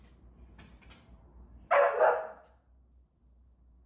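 Bull terrier giving a short double bark, two quick barks close together about two seconds in, after a few faint clicks.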